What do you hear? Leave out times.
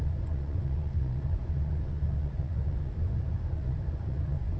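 A steady low rumble.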